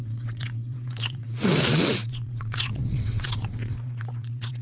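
Someone chewing a sandwich close to the microphone, with short mouth clicks and one louder noisy burst about one and a half seconds in, over a steady low hum.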